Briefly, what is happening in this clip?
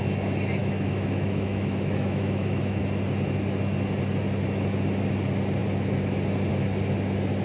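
Turboprop airliner's engine and propeller drone heard inside the passenger cabin in cruise: a loud, steady low hum with a deep tone and its overtone, unchanging.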